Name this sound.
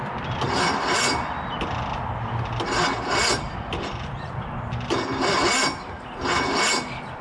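starter motor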